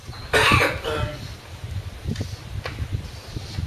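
A single short cough from a man about half a second in, followed by a low background rumble.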